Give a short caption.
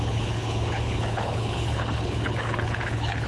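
Bumboat's diesel engine running steadily under way, a constant low drone, with water and wind rushing past the open-sided boat.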